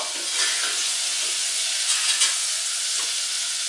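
Flour-dusted squid pieces deep-frying in a saucepan of hot vegetable oil: a steady sizzle as they are stirred and lifted out of the oil.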